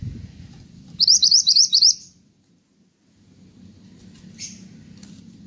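Caged songbird giving a quick, loud run of about six sharp rising chirps lasting about a second, with one fainter note a few seconds later.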